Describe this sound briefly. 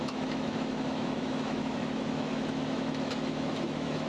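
Mercedes-Benz Actros SLT heavy-haulage truck driving along a gravel forest track, heard from inside the cab: a steady diesel engine drone under an even wash of rolling and cab noise, with a few small knocks.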